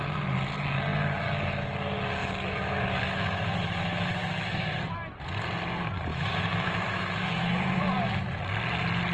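Several demolition derby cars' engines running and revving hard at once, the engine notes rising and falling, with a brief drop about five seconds in.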